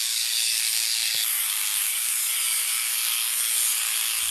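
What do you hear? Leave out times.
Corded electric animal clippers running steadily as they shear through a dog's thick, matted coat, with the tone of the buzz shifting a few times.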